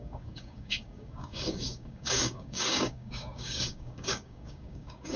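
Close-up mouth sounds of slurping creamy carbonara fettuccine: a run of short, wet slurps as forkfuls of noodles are drawn into the mouth, loudest around the middle and again near the end.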